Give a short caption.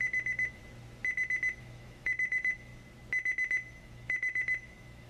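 Homedics SoundSpa clock radio's beep alarm going off.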